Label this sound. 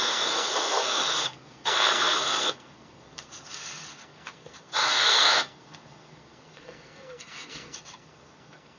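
airbrush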